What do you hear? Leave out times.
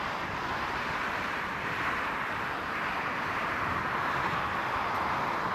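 Boeing 777's twin jet engines at takeoff thrust during the takeoff roll.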